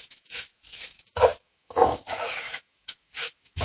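Black plastic spatula stirring and scraping rice, onion and tomato paste in a frying pan while the rice is lightly toasted, in short irregular scrapes about two or three a second, with one longer drawn-out scrape about two seconds in.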